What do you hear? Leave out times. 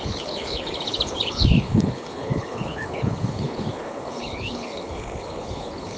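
Small songbirds singing in runs of rapid high trills, with irregular low rumbling thumps of wind buffeting the microphone.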